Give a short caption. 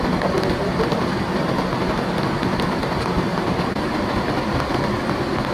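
Steady outdoor hiss of falling rain, with scattered drops ticking close by.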